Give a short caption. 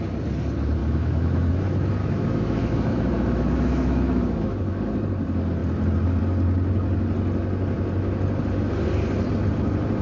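Motor vehicle engine running while driving, with road and traffic noise. The engine pitch rises and falls several times as the speed changes. For much of the time it is heard from inside the vehicle's cab.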